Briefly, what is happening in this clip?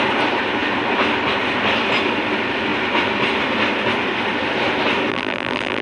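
Steady running noise of a moving train: wheels rolling and clattering over the rail joints, heard from a passenger coach as a long freight train of covered box wagons passes alongside on the next track.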